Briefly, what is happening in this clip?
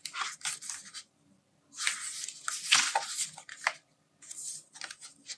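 Pages of a thick paperback photo booklet being turned and riffled: soft paper rustles and flicks.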